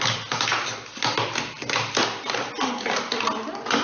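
Scissors cutting through a thin plastic water bottle: a quick, irregular run of sharp snips and crackles from the plastic, several a second.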